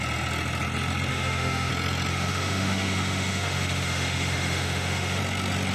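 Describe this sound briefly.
Farmtrac 6042 tractor's diesel engine running steadily under load while its rotavator churns through flooded mud.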